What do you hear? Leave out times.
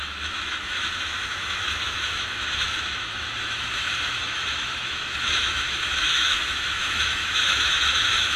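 Wind rushing over the microphone of an action camera on a moving motorcycle, with the engine underneath.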